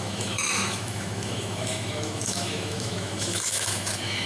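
Hands tearing pieces off a flaky Dhakai paratha: two brief rustling tears, about half a second in and again near the end, over a faint steady hum.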